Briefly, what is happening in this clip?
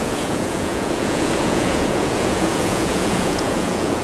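Strong, gusty wind of a snow squall blowing with a steady rushing noise, partly wind on the microphone.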